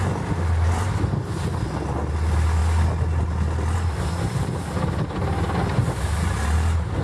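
Long-tail boat engine running with a low drone that swells and eases several times, under a steady rush of wind and water noise.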